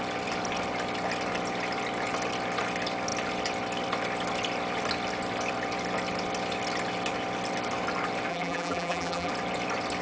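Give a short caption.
Aquarium water filter running steadily: a constant motor hum under a continuous trickle of water.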